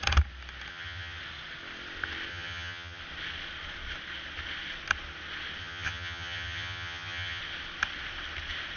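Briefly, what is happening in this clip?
Off-road motorcycle ridden at speed on a gravel track, heard from a helmet camera: a steady rush of wind and tyre noise over a low engine rumble. Several sharp knocks break through.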